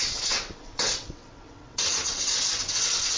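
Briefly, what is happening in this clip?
Wire-feed welder arc crackling as steel bar is welded into the car body.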